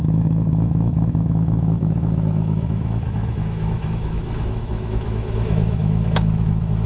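Nissan Skyline R33 GT-R's built 2.8-litre RB26 stroker engine with a single large Borg Warner turbo, idling steadily through a 4-inch exhaust with a Kakimoto titanium tip. A single sharp click near the end as the car door is opened.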